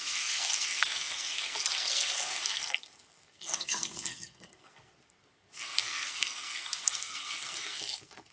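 Kitchen tap running into a sink, turned on and off in spells of a few seconds, as chopped potatoes, onion and garlic are rinsed under it.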